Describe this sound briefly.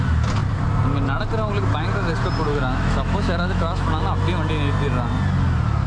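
Auto-rickshaw (tuk-tuk) engine running while under way in traffic, heard from inside the open cab. It is a loud, steady low drone whose pitch rises and falls as the throttle is opened and eased.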